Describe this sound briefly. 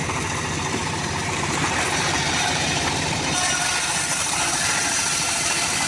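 Homemade bandsaw mill running steadily as its blade rips teak boards.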